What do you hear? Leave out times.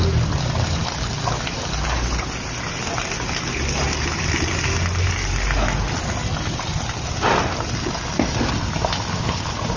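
Small artificial waterfall pouring steadily down a rock wall into a garden pond.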